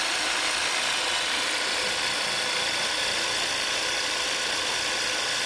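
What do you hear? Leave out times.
Homemade 12-volt water pump, driven by an old motorcycle starter motor, running steadily, with water gushing out of the discharge pipe and splashing onto wet ground.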